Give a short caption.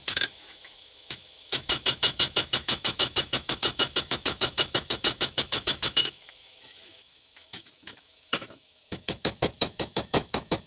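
Hand hammer striking red-hot knife steel on an anvil while forging the blade's guard.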